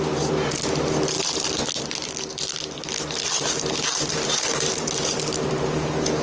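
Crinkling and tearing of a baseball card pack's wrapper as it is opened by hand, in several short bursts, over a steady faint hum.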